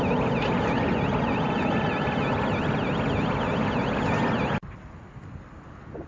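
Heavy truck running as it pulls away, with a warbling warning alarm sweeping up and down about two and a half times a second above the engine. The sound cuts off suddenly about four and a half seconds in, leaving a much quieter wind-like background with a few faint knocks.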